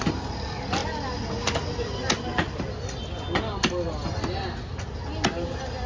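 Knife and cleaver strokes on a wooden log chopping block while an orange snapper is scaled and cut: repeated sharp knocks, roughly two a second and unevenly spaced. Voices carry in the background.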